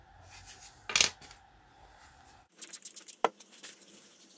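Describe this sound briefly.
A small metal nut and washer clinking against the glass cover of a pressure gauge as they are taken off and put down on the bench.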